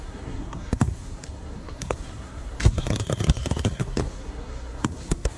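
Aerial fireworks going off: a string of sharp bangs and crackles over a low rumble. A dense burst of crackling comes about three seconds in, with a brief high whistle.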